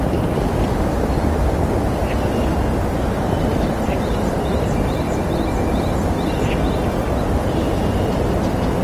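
Steady low outdoor rumble, like wind on the microphone, with faint bird chirps in quick runs of short calls, most of them over the middle few seconds.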